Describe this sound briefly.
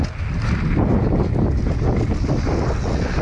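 Wind rushing over an action camera's microphone as a mountain bike descends a dirt trail at speed, mixed with the tyres rolling over loose dirt.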